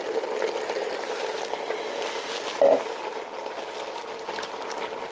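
Low sizzling from an Instant Pot's inner pot on sauté mode, with a wire whisk stirring in a stainless steel bowl and faint light ticks. One sharp metal clink about two and a half seconds in.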